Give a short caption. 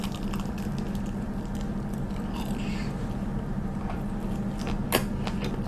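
Person biting and chewing a deep-fried Korean corn dog: faint crunches of the fried coating.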